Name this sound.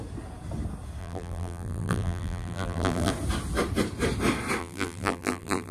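steam locomotive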